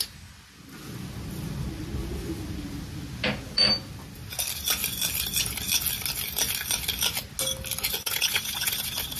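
Metal spoon stirring a wet chili-flake dressing in a glass bowl, scraping and clinking against the glass with many small clicks. Before the stirring starts there is a soft low rush, then two sharp ringing clinks just before three and a half seconds in.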